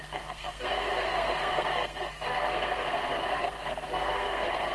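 TTI TCB565 CB radio receiver hissing steadily from its speaker, no signal on the channel. The hiss drops out briefly three times as the channel is stepped.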